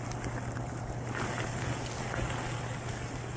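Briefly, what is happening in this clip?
Steady outdoor background noise with a constant low hum, broken by a few brief clicks.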